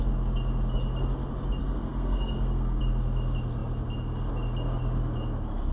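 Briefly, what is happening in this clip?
Four-wheel drive's engine running steadily at low revs as it crawls over a rough dirt track, heard from inside the cab.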